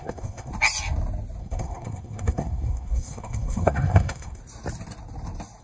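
Pigeons cooing low and repeatedly, with rustling and wing flaps from a green ringneck parrot struggling in a hand.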